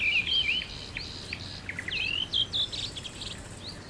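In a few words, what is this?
bird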